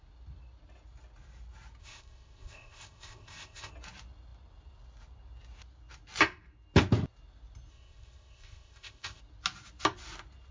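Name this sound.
knife chopping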